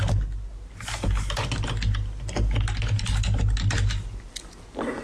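Typing on a computer keyboard: a quick, irregular run of keystrokes as a short name is typed. A low rumble sits underneath and fades out about four seconds in.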